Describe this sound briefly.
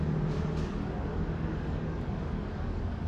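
City street traffic: motor vehicle engines running close by, a steady low drone, with scattered light clicks over it.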